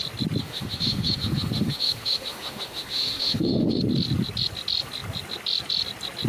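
Insect chirping in a steady high-pitched pulse, about six pulses a second, with two spells of low rumbling noise, about three and a half seconds in and again near the end.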